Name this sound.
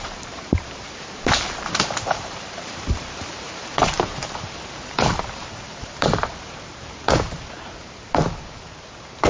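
axe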